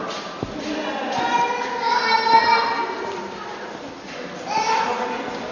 Siller-Straße, Strasshof an der Nordbahn, Österreich - Remise/Depot Railwaymuseum
Eisenbahnmuseum Strasshof: Remise/Depot Railwaymuseum
Niederösterreich, Österreich, 1 May 2022